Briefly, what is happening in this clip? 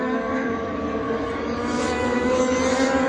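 Racing motorcycle engines at high revs going past on the circuit.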